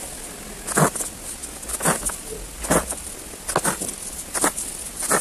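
Hand embroidery: a needle pushed through fabric drawn taut in a wooden hoop and silk thread pulled through after it, satin stitches laid side by side. Soft taps and scratches come about once a second, with one sharper click a little under three and a half seconds in.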